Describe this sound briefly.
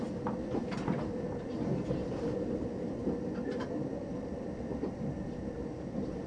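A DB Class 628 diesel multiple unit running steadily, heard from the driver's cab: steady engine and wheel-on-rail noise with scattered clicks from the track.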